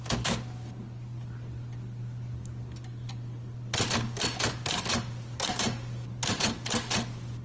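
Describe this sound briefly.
1953 Royal Quiet De Luxe portable manual typewriter being typed one-handed: type bars striking the platen in uneven runs of sharp clacks, word by word.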